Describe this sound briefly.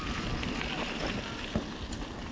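Wind rumbling on the camera microphone during a mountain-bike ride.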